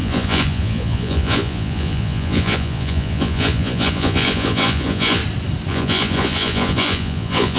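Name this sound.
knife on bamboo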